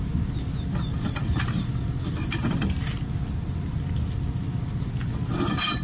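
Scattered metallic clicks and a sharper scrape about five seconds in, from a socket and extension bar on a car's rear wheel hub nut, over a low steady background rumble.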